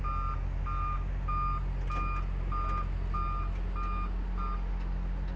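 John Deere 544K wheel loader's backup alarm beeping steadily, a little under two beeps a second, signalling that the loader is in reverse, over its running diesel engine. The beeping stops about four and a half seconds in while the engine keeps running.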